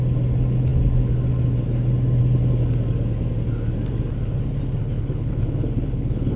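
Steady low engine rumble, with a low hum that fades out about two to three seconds in.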